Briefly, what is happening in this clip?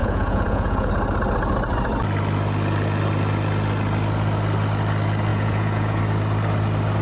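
Tractor's diesel engine running loudly and steadily as the tractor drives along a road.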